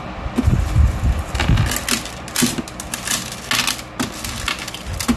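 Plastic bead necklaces clicking and clattering against each other and the tray as they are handled, in a run of irregular clicks.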